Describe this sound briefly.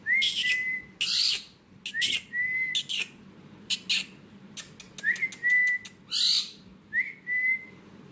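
Indian ringneck parakeet giving short rising whistles, several held briefly on one note, among many sharp clicks and taps as it pecks at a bowl held up to its beak.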